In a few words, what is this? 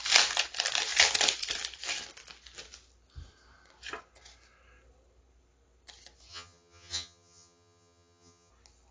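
card pack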